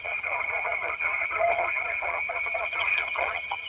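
A distant amateur station's voice received on single sideband through an Elecraft KX3 transceiver on the 10-metre band: thin, narrow-band radio speech with a steady high tone behind it.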